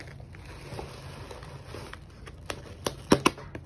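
Bubble wrap and a paper card being handled, rustling and crinkling, with a quick run of sharp crackles and clicks about two and a half to three and a half seconds in.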